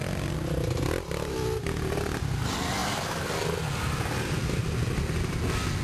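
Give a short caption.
A pack of small two-stroke dirt bikes revving and accelerating past one after another, the engine pitch rising and falling as each bike goes by.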